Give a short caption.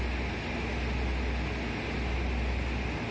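Steady rushing noise of a ship under way, its engine and churning wake blending into one roar.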